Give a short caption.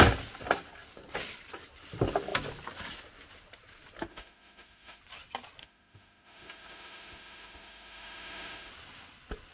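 Machete blade chopping green bamboo.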